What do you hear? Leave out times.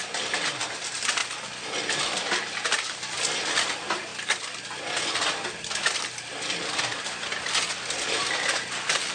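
Empty aluminium drink cans clattering and rattling continuously as they are pushed by hand into a metal chute, a dense stream of tinny knocks over a low steady hum.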